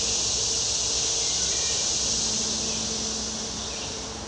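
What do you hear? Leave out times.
Insects buzzing.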